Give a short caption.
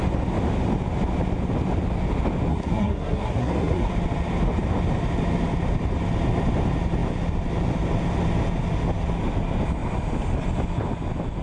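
Suzuki Bandit 600's inline-four engine running steadily at cruising speed, mixed with wind and road rush.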